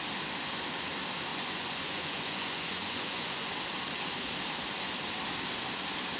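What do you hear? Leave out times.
Waterfall cascading down broad rock slabs into a pool: a steady, unbroken rush of falling water.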